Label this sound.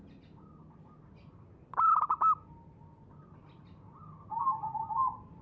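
zebra dove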